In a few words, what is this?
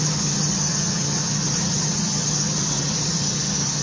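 bandsaw mill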